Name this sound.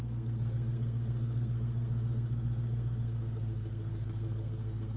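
car engine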